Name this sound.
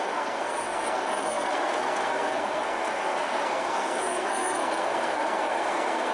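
diesel locomotive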